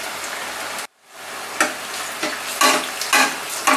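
Besan-battered bread pakoras deep-frying in hot oil: a steady sizzle, broken briefly about a second in, then several sharp crackles and splashes, the loudest about three seconds in, as a slotted spoon ladles oil over them.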